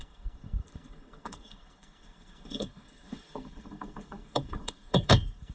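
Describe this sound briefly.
Light metallic clicks, taps and small rattles of engine parts being handled as a gasket and carburettor are fitted onto a two-stroke engine's intake.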